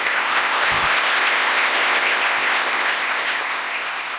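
Audience applauding, easing off slightly toward the end.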